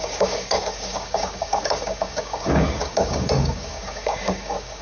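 Small irregular metal clicks and taps as a screwdriver tightens the presser-foot screw on a straight-stitch sewing machine, with a louder stretch of handling noise about three seconds in.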